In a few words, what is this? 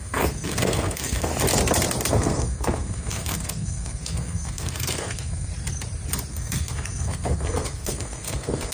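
rustling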